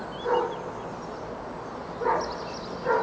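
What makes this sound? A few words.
dog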